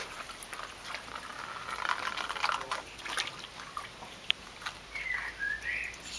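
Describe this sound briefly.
Petit Brabançon puppies at play: light patter, clicks and scratching of paws and claws on paving and gravel.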